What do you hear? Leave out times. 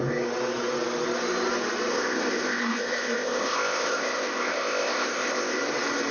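A few knocks as the countertop blender is handled.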